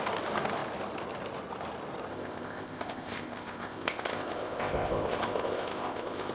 Hong Kong, Kennedy Town, 西環 - Kennedy Town promenade at night
This recording was taken at night along the promenade in Kennedy Town. There are a lot of skateboarders riding about.